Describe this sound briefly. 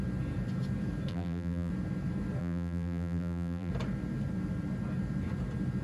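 A steady low hum runs throughout.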